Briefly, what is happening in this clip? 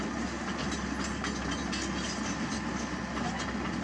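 Komatsu PC78US mini excavator's diesel engine running while the machine digs, with its hydraulics and bucket working.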